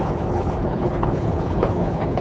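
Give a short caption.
Metro train running in an underground station.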